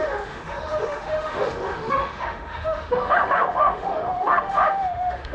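Many shelter dogs barking and yapping together, with one dog giving a long held cry about two-thirds of the way through.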